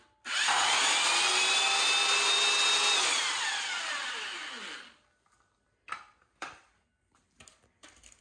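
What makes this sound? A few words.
circular saw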